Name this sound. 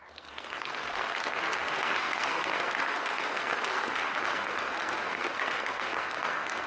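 audience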